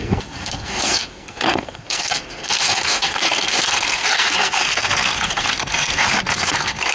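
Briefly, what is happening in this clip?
Aluminium foil being folded and crimped by hand into a packet, crinkling irregularly on and off.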